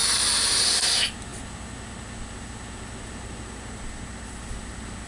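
Sub-ohm vape, a Velocity rebuildable dripping atomizer with a 0.22-ohm coil at 60 watts and its airflow fully open, being drawn on: a steady hiss of air through the atomizer for about a second and a half, then it stops.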